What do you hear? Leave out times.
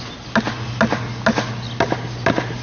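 Rink board bracket being set and driven into the ground.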